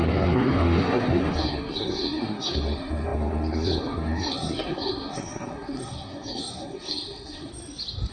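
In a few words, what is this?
birds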